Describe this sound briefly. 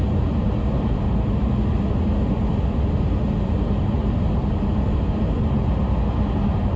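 Cabin noise of an E5 series Shinkansen running through a tunnel: a steady, loud rumble with a constant low hum.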